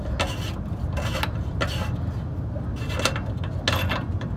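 A 7/8 open-end wrench clinking and scraping against the hex of an exhaust oxygen sensor in short, irregular strokes as the loosened sensor is unscrewed from the exhaust pipe.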